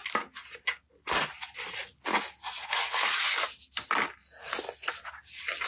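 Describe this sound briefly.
Cardboard and paper being handled as a Samsung Galaxy A12's retail box is opened: irregular rustling and sliding of the box and its paper inserts.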